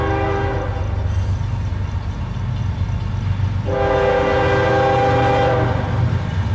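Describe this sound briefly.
Freight locomotive's air horn, several notes sounding together, blown in five long blasts as the train approaches, over the steady low rumble of its diesel engines.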